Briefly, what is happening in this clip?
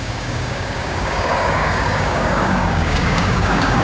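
Street traffic: a passing motor vehicle's engine and tyre noise, growing steadily louder.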